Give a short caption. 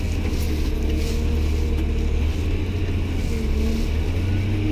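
Caterpillar 966H wheel loader's diesel engine heard from inside the cab, its pitch rising and falling several times as the throttle is worked while driving.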